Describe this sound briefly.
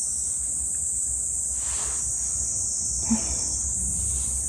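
Steady high-pitched insect chorus shrilling without a break, over a low steady hum. A few brief soft sounds break in.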